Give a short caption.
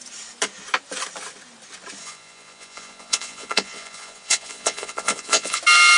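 Woodworking machines in sequence.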